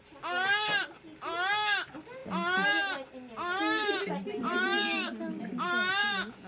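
Newborn baby crying in a run of short wails, about one a second, each rising and then falling in pitch.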